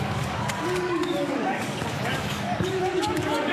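A basketball bouncing on a hardwood court as it is dribbled up the floor, with voices from the players and crowd in the arena.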